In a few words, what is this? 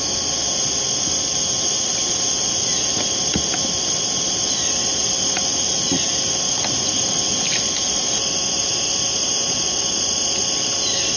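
insects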